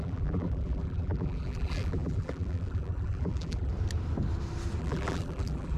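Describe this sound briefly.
Handling noise from a spinning rod and reel on a kayak: scattered light clicks and knocks over a steady low rumble, as the rod is cast and the reel worked.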